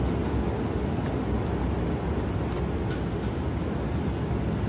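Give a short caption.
Steady urban street ambience: a low rumble of passing traffic, with faint scattered clicks.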